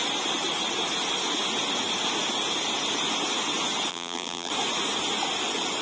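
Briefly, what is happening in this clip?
Small forest stream rushing steadily over rock ledges and little cascades.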